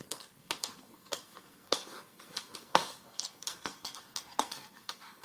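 Dogs' claws clicking and paws tapping on a wooden floor as they walk about, in irregular taps with the sharpest about three seconds in.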